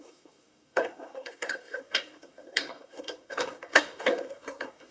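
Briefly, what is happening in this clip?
Pressed-steel parts of a 1950s Nylint toy dozer (track frame, wheels and steel axle rods) clinking and clattering as they are handled and fitted together by hand. Irregular light metal clicks and knocks, with a few short pauses.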